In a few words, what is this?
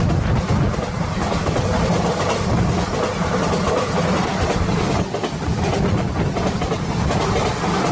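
train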